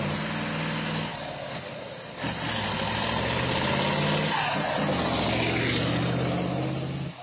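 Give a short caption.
Iveco TurboStar V8 diesel truck engines with open exhaust pipes accelerating hard, loud, the engine note climbing again and again.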